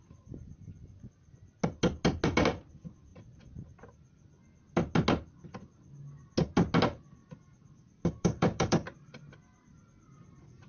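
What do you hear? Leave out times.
Hammer tapping a small homemade nail chisel into the edge of a wooden wardrobe door to cut a keyhole slot: five quick bursts of light, sharp taps, a few strikes in each, with short pauses between.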